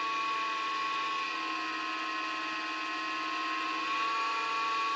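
HiTorque 5100 mini lathe running its chuck at high speed, a steady high-pitched whine from the motor and spindle drive. It is spun up to fling out the oil the chuck is shipped with.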